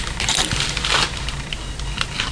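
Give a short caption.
Packaging crinkling and rustling in a series of short bursts as a small parcel is unpacked by hand and stickers are handled.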